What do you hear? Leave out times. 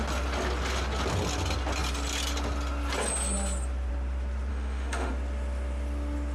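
Heavy machinery at a demolition site: a diesel truck and excavator running with a steady low rumble, scattered knocks and clatter of rubble, and short high hissing squeals a few times.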